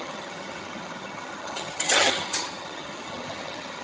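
A wooden hand loom knocking: one sharp knock about halfway through, followed by a lighter second knock half a second later, over a steady low hiss.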